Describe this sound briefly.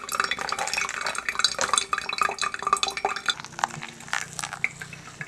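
Hot water poured in a thin stream from a gooseneck kettle onto ground coffee in a paper-filter pour-over dripper, with coffee dripping into the glass server below.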